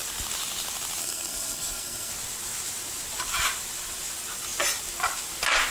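A pan of vegetables sizzling steadily on the stove. Near the end come a few short knocks, the last the loudest, from a chef's knife on a wooden cutting board.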